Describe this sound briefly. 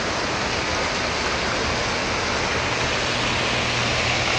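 Steady splashing of a park fountain mixed with the hum of city traffic.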